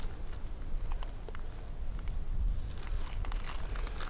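Wind buffeting the microphone: an uneven low rumble, with faint scattered clicks and crackles.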